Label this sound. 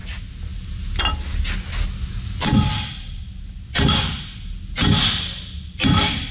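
sledgehammer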